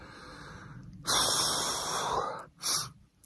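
A man breathing hard close to the microphone: soft breathing, then a long loud breath about halfway through and a short one near the end.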